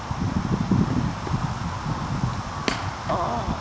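Wind rumbling on the microphone, with a single sharp crack about three seconds in: a cricket bat striking the ball, after which the batsmen set off for a run.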